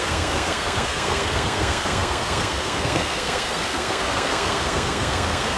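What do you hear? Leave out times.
Glacier-fed Kennicott River running: a steady, even rush of water with a strong low rumble underneath.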